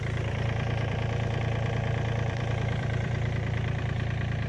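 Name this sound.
excavator engine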